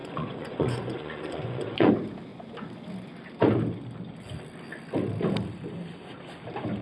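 Small waves slapping against the side of a fishing boat in irregular splashes, about one every second or so, the loudest about one and a half and three and a half seconds in, over a steady hiss.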